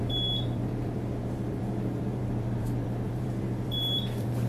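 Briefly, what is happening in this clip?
Elevator cab travelling up: a steady low hum runs throughout.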